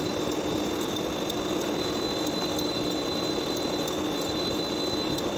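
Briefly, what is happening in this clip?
Heavy-duty metal lathe turning a large metal gear blank, the tool cutting its face.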